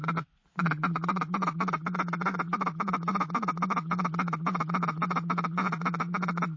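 Duck call blown with a rapid, steady-pitched feed chuckle, a quick train of quacking notes: one short run that stops under half a second in, then a long run of about six seconds and a brief burst at the end. Calling is used here to coax circling wigeon and gadwall down to the decoys.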